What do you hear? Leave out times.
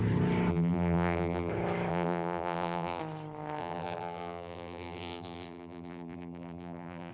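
MXS aerobatic monoplane's piston engine and propeller in flight.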